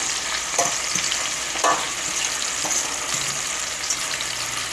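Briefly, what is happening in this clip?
Sliced onions and green bell peppers sizzling in oil in a stainless steel skillet, with a steady high hiss.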